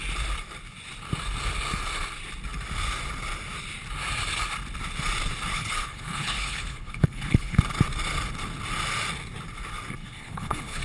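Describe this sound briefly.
Skis sliding and scraping over packed snow during a downhill run, with wind rushing over the camera's microphone.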